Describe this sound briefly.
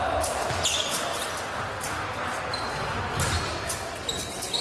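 Fencing bout in a large echoing hall.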